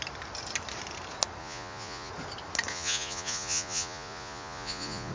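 Aerosol spray-paint can in use: scattered sharp clicks and a couple of short hisses about three and a half seconds in, over a steady background hiss.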